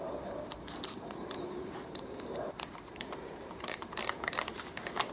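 Micrometer ratchet stop clicking as the spindle is wound down onto a steel slip gauge; the ratchet slips once measuring pressure is reached. A few scattered clicks come first, then a quick run of clicks in the second half.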